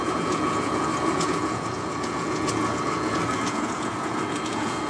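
Battery-powered sugarcane juice machine running, its rollers crushing a stalk of sugarcane: a steady motor whine over a dense grinding noise, with a few faint clicks.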